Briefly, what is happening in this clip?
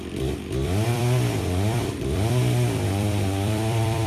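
Chainsaw cutting into a standing tree for a directional felling cut, its engine speed rising and falling over and over as it bites and clears in the wood. A John Deere compact track loader's engine runs alongside.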